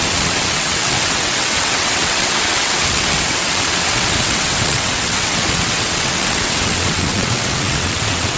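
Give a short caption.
Whitewater of Amicalola Falls rushing over rocks at the top of the falls: a loud, steady, even hiss.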